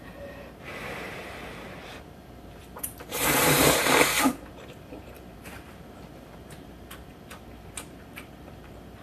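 A person slurping ramyeon noodles: a softer draw about half a second in, then one loud slurp lasting about a second, followed by quiet chewing with small mouth clicks.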